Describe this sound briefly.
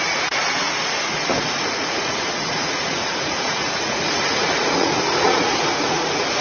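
F/A-18 Super Hornet jet engines, twin turbofans, making a steady jet noise with a thin high whine. It starts with a loud rush as a jet comes down onto the deck to land.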